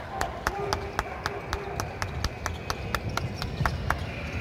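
Steady rhythmic hand clapping, about four claps a second, stopping shortly after four seconds in.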